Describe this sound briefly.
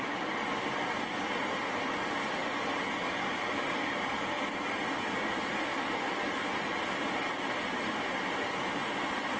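LPG brazing torch, a MAPP-gas substitute, burning steadily with a constant loud rushing hiss as its flame heats a steel tool blank and carbide tip for brazing with copper wire.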